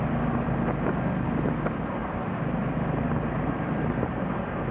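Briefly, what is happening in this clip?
Steady low rumble of a fishing boat's engine mixed with wind and water noise on the open sea, with no change in level.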